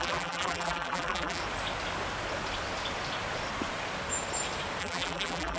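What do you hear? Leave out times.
Flowing river water, a steady rush with many small ticks and patters on top, and a few brief high bird chirps.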